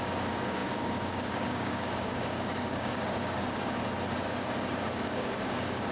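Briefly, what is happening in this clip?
Sleeper express train running, heard from inside a passenger coach: a loud, steady rumble of wheels on rail with some wheel squeal.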